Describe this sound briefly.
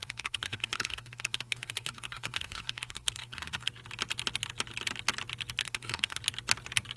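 Fast typing, about 100 words a minute, on a Cherry G80-11800 mechanical keyboard with vintage Cherry MX Brown switches that are lubed and fitted with switch films, under GMK keycaps.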